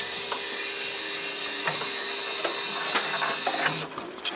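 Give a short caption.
A hoist lifting a timber bunk frame on a strap: a faint steady mechanical whir with scattered clicks.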